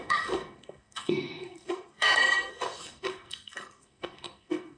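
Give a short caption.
Metal spoon and fork clinking and scraping on a ceramic plate in several short bursts, with quiet gaps between.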